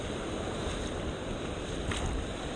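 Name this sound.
surf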